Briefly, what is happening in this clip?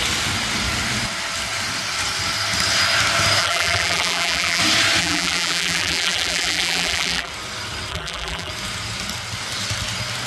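Fleischmann N-scale ICE-T model train running on the layout track.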